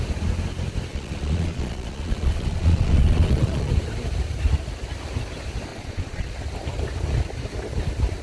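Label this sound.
boat engine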